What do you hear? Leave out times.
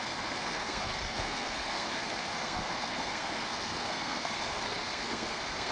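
River water running steadily, a constant even rush of flowing water.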